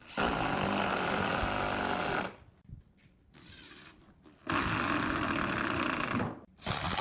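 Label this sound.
electric drill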